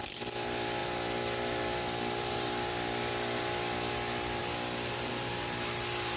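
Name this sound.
pressure washer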